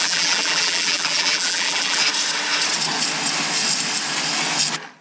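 Pressure washer gun spraying a jet of water into a truck's engine bay, a loud steady hiss with the Ryobi pressure washer's pump running underneath; the spray cuts off suddenly about five seconds in.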